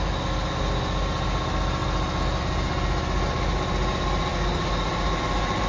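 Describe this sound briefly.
Feed mill machinery running: a steady low hum with a fast even pulse and a faint steady whine above it.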